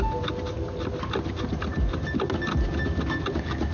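Screwdriver tightening the bolts of a car radio's mounting bracket: scattered small clicks and scrapes as the tool turns and shifts on the bolt heads.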